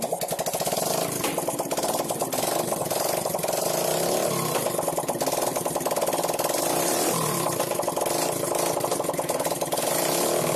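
Yamaha FZ single-cylinder motorcycle engine running with its silencer removed, the open exhaust firing as a loud, rapid, ragged popping. The engine speed rises and falls a few times.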